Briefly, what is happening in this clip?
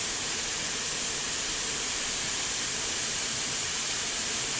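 Small mountain torrent's water rushing over rocks in a steady hiss.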